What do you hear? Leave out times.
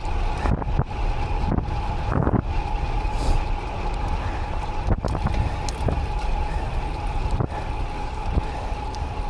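Road bike in motion: steady wind rush and tyre rumble on the action camera's microphone, with a steady high whine underneath.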